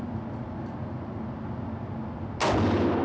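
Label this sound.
rifle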